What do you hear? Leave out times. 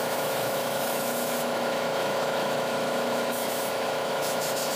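Compressed-air gravity-feed spray gun hissing faintly as it sprays primer.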